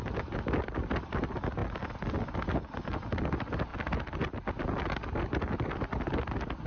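Loud wind buffeting the microphone in a moving car, in irregular gusts, over a steady low rumble of road noise.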